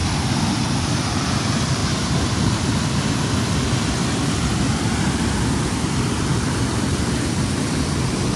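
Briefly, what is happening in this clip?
Waterfall's steady, even rush of falling water.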